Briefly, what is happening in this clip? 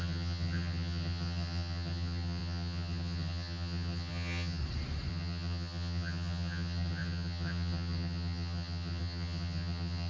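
Steady low rumble throughout.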